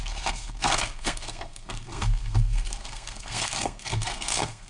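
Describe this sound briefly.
Plastic shrink wrap being torn and crumpled off a hockey card hobby box.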